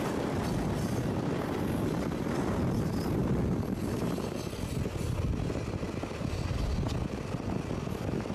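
Norfolk Southern freight train rolling along at speed, heard from a car pacing it: a steady low rumble of the cars on the rails mixed with the car's own road and wind noise.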